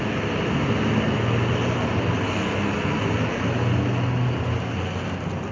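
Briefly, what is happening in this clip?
Street go-karts and cars driving past on a city street.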